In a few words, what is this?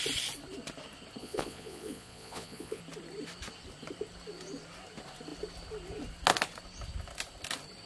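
power tool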